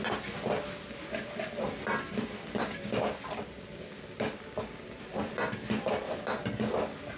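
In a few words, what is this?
wok ladle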